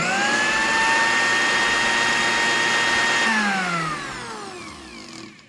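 A small motor spins up quickly to a steady high whine and runs for about three seconds. It then winds down, falling in pitch and fading over the last two seconds.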